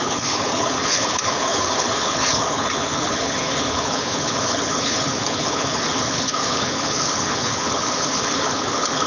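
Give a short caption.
Prawn karahi sizzling and bubbling hard in a steel wok over a gas burner, a steady cooking noise, with a ladle stirring and scraping the pan.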